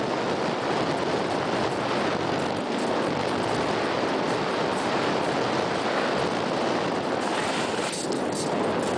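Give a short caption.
Bicycle tyres rolling fast downhill over a gravel path, a continuous crunching, rattling noise from the tyres and the shaking bike.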